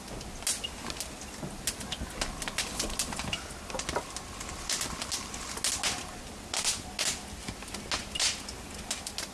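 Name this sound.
clicks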